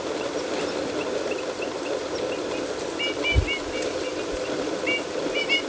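Eurasian bullfinches calling with short, soft, high notes, scattered at first and coming more often, often in pairs, from about halfway, over a steady low background hum. A soft low thump sounds a little past halfway.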